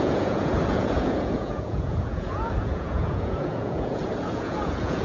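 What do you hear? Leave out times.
Small waves breaking and washing up on a sandy shore, the wash swelling and easing, with wind rumbling on the microphone.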